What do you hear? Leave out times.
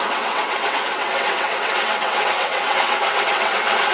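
Steam locomotive approaching with its train.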